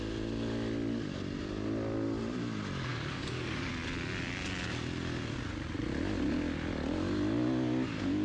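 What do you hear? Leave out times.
Motocross bike engine heard from on board, revving up and dropping back over and over as the rider accelerates, shifts and rolls off around the track.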